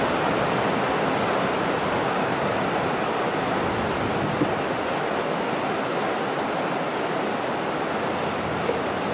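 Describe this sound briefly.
Steady rushing noise with no rhythm or pitch.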